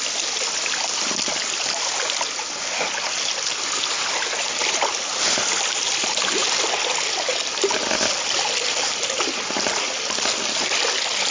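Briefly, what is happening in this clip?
Double-bladed kayak paddle dipping and pulling through river water stroke after stroke, with water splashing and trickling off the blades.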